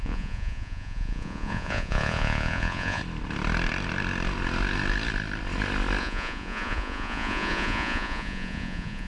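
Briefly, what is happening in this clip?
Dirt bike engine revving up and down as the bike rides fast along a rough dirt trail. Its pitch climbs and drops repeatedly.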